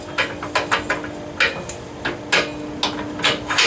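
Steel suspension parts, a lower control arm and tension control rod, being fitted by hand, knocking and clanking: about a dozen irregular sharp metal knocks.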